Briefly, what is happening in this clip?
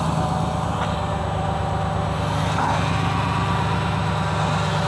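Car engine idling with one spark plug removed, so that the open cylinder pumps air through a compression-gauge hose into a tyre; a steady, fast, even low pulsing.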